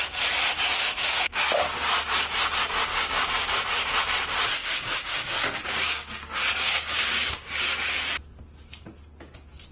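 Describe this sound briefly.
Sandpaper rubbed by hand in fast, even back-and-forth strokes over a wooden cabinet frame, smoothing out old hinge marks before priming.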